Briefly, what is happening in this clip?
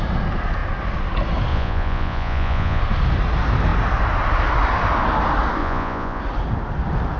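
Gusty wind rumbling on the microphone of a moving bicycle.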